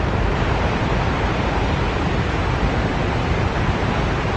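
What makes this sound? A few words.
river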